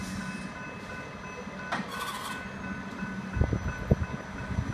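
Hi-rail welding truck's diesel engine idling steadily, with a repeating high beep over it. There is a short hiss about two seconds in, then a few low knocks around three and a half to four seconds in as the rail gear is worked at the front of the truck.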